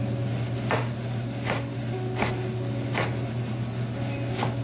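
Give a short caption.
Kitchen knife chopping lettuce on a wooden cutting board.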